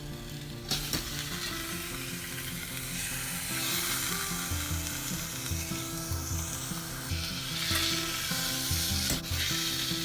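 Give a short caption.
A block of pork leg sizzling as it sears in a dry pot with no oil, its surface browning, with a few sharp clicks along the way.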